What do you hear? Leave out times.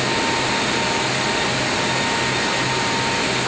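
Steady machinery hum and rushing air of an automated car-body paint line.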